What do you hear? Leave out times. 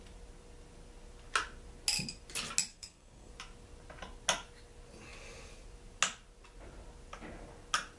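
Hand tools clicking and clinking against metal, a hex key and wrenches knocking at irregular intervals, as a rusted-in bolt holding a Mantis tiller's gas tank is worked at. The clicks are sharp and short.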